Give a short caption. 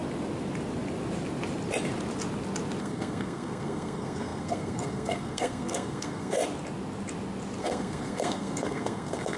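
A cat chewing and licking wet food from a stainless-steel bowl.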